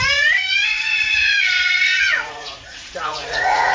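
A toddler's long, high-pitched vocal sound, rising and then held for about two seconds before falling away, with a shorter call near the end, over water running from a garden hose onto her muddy feet.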